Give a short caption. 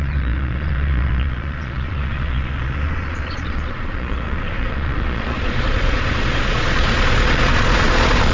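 Single-engine piston light aircraft landing.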